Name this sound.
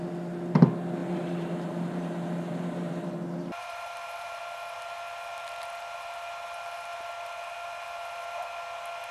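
mixing cup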